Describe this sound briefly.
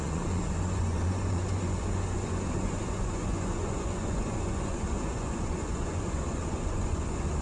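Ford Transit Custom van driving at road speed, heard from inside the cabin: a steady low engine hum over even tyre and road noise.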